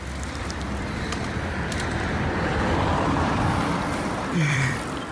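Road traffic noise on a town street: a broad rushing noise with a low rumble that swells towards the middle and eases off, as a car passing by would. About three-quarters of the way through, a short call from a voice with falling pitch.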